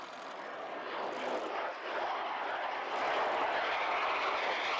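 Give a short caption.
A MiG-29 Fulcrum's twin Klimov RD-33 turbofans on a low gear-down pass.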